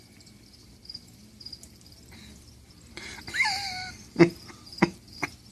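A few sharp crunches in the second half as a roach is bitten and chewed, coming just after a short voice sound that falls in pitch. A faint high chirping runs underneath.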